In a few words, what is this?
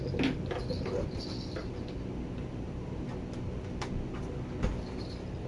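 umbrella fabric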